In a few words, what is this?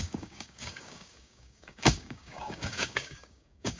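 digging pole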